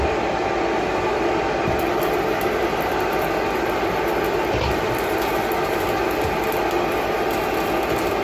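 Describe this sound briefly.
Steady whirring hum of a countertop electric burner's cooling fan, running under a pan on low heat.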